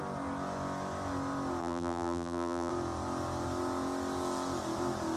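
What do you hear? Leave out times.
A pulling truck's engine held at high revs as it drags a weight-transfer sled down a dirt track, its pitch wavering up and down and getting louder as it comes closer.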